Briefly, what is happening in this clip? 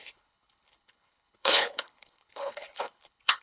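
A person coughing and clearing their throat.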